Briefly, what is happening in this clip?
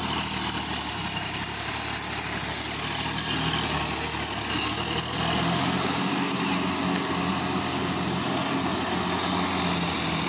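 Sonalika DI-50 RX tractor's diesel engine running steadily as the tractor works in deep mud.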